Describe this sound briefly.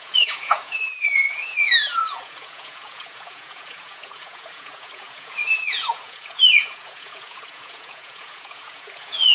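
Tapir calling.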